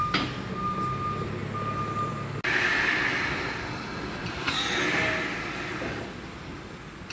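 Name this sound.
reversing alarm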